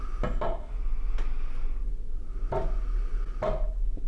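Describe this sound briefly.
Several sharp knocks and clunks of a stemmed beer glass and a hand on a small wooden side table, with soft breathing from the drinker between them.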